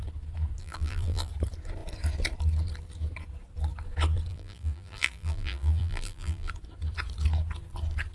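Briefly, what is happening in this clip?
Close-miked chewing of beef dendeng balado and rice eaten by hand.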